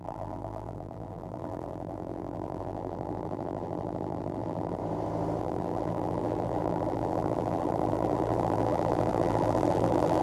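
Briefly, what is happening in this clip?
Case David Brown 995 tractor's three-cylinder diesel engine running as the tractor drives up and past, growing steadily louder as it approaches.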